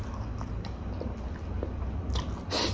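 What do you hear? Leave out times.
A person eating fried noodles with chopsticks.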